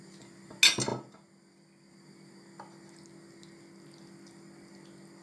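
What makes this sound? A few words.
frying pan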